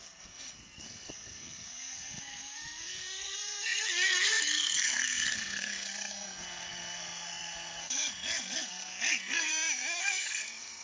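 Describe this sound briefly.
HPI Savage X 4.6 RC monster truck's small nitro engine revving up and down under throttle.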